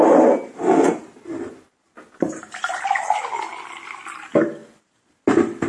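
Water poured into a glass for about two seconds, with sharp knocks of glassware set down on a stone kitchen counter before and after.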